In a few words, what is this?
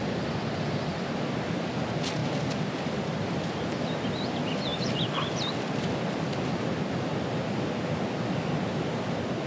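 rushing noise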